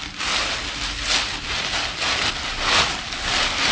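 Clear plastic packaging bag rustling and crinkling in a run of uneven swells as a pair of riding pants is pulled out of it.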